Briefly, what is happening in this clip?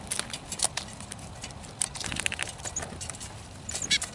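Birds pecking and picking through seed in feeder trays: irregular sharp taps and clicks of bills on seed and tray, with a few faint high chirps.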